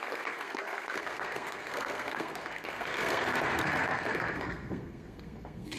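Audience applauding, many separate hand claps over a steady patter. It swells about three seconds in, then dies away at about five seconds.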